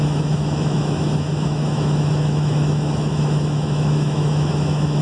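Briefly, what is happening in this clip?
Steady, unchanging drone of ship engines and machinery: a low hum with a constant rushing noise over it.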